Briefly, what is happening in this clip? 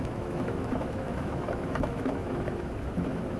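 Steady rain, with scattered small ticks of drops, and faint low tones beneath it.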